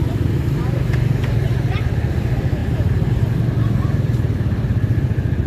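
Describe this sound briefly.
Steady low rumble of outdoor city background noise, with no single event standing out.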